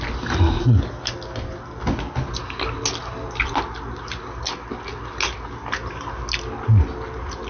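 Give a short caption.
Close-miked eating sounds of two people eating chicken feet adobo by hand: wet lip-smacking, sucking and chewing with many small sharp clicks.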